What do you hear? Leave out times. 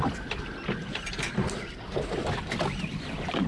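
Water slapping against a small fishing boat's hull, with wind on the microphone and scattered light knocks and clicks.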